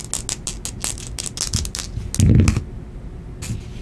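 Two dice rattled in a cupped hand, a quick run of sharp clicks, then thrown onto the table mat about two and a half seconds in, where they land and tumble with a duller clatter.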